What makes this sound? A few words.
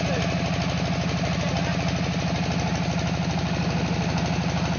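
drilling rig engine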